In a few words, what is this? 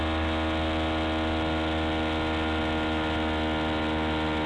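outboard motor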